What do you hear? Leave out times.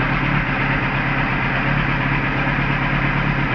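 A 1978 Kawasaki KZ1000's air-cooled inline-four engine running steadily, freshly rebuilt, smooth and without timing-chain rattle.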